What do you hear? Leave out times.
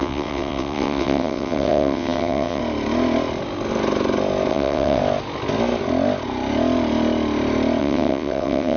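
Husqvarna 300 two-stroke dirt bike engine, heard from on board, revving up and down over and over as it is ridden along a rough, twisting trail.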